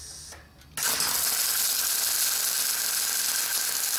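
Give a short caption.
Electric arc welding on the steel exhaust pipe where it joins the muffler inlet.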